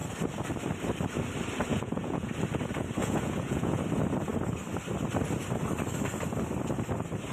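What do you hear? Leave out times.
Loud wind buffeting a microphone held out of a moving passenger train, over the running noise of the train on the track.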